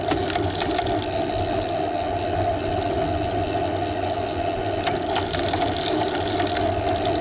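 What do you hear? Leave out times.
Bicycle being ridden: a steady mechanical whir from the drivetrain and tyres, with a constant hum underneath.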